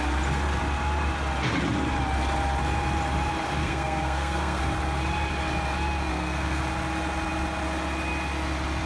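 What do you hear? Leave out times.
Hitachi EX200 crawler excavator's diesel engine running steadily, with several steady whining tones over the engine note.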